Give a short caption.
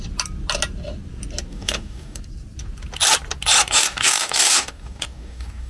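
Metal parts of a replacement blower motor and its mounting hardware being handled, with a string of light clicks and clinks.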